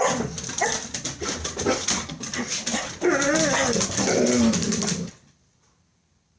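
A dog whining and yelping in irregular, rising and falling cries, which cut off suddenly about five seconds in.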